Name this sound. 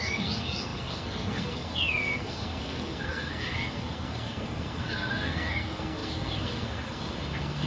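bird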